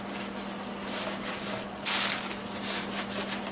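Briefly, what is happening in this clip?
Rustling and light knocks as a welding helmet is pulled out of its carry bag and handled.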